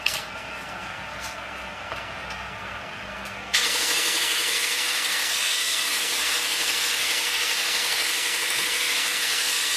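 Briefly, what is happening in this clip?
A blade is pressed against the spinning wheel of a sharpening machine (Feinpließtbock), giving a loud, steady grinding hiss over the machine's running hum.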